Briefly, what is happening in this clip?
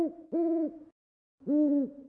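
Barred owl hooting in short phrases of two to four hoots, each hoot rising and falling in pitch.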